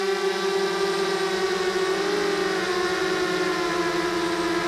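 Y6 mini hexacopter's six electric motors and propellers whining steadily, heard from the onboard camera. The pitch wavers about halfway through as motor speed changes, then settles a little lower.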